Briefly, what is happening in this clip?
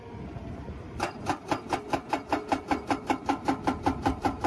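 Hydraulic rock breaker on an excavator arm hammering rock.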